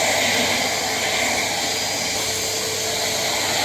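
Agaro Icon 1600-watt bagless cyclonic vacuum cleaner running steadily, its floor brush being pushed over a tiled floor.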